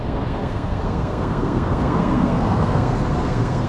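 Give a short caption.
A motor vehicle passing by on the street.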